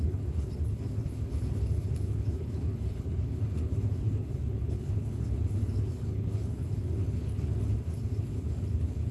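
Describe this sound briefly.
Steady low drone of a Dash 8 Q400's turboprop engines and propellers, heard inside the passenger cabin.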